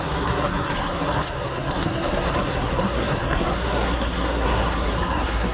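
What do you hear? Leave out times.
Engine of a Chevrolet vehicle running steadily on the move, heard from inside the cab as a continuous low drone with road noise and scattered light ticks.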